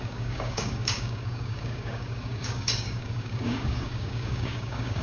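A steady low hum, with about five short sharp clicks and taps scattered through it, the loudest near the end.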